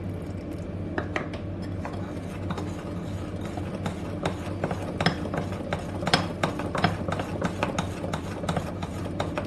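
Metal spoon stirring a thick milk-powder batter in a glass bowl, clinking and scraping against the glass in quick irregular taps that grow busier about halfway through.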